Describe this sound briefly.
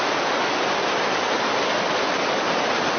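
Mountain creek rushing and splashing over boulders in a steady whitewater roar.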